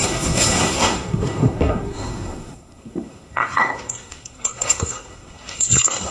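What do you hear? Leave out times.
A dog on a tiled floor: a scatter of sharp clicks from its claws on the tiles, with short dog sounds among them.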